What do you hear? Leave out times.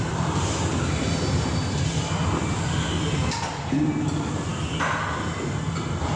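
Gym cable machine in use: a steady rumbling, whirring noise of cable running over the pulleys and the weight stack moving.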